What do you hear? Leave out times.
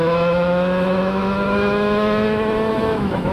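Yamaha XJ6's 600 cc inline-four through a straight-piped 4-into-1 exhaust, heard from the saddle under hard riding.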